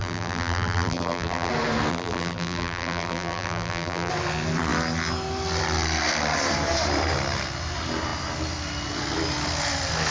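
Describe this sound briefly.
SAB Goblin 570 electric RC helicopter in 3D flight: the hum of the spinning rotor.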